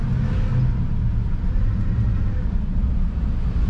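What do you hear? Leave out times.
City street traffic: a steady low rumble of passing cars and buses.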